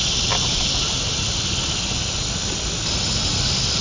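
Steady high-pitched insect chorus, with a faint click about half a second in and another near the end.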